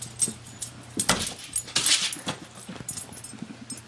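Dogs moving about after a laser pointer dot: a run of short noisy snuffles and scuffles, with light clicks and metallic jingles; the loudest bursts come just past a second in and again about two seconds in.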